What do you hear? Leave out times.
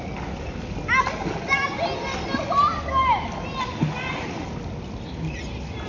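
Children splashing and kicking in a swimming pool.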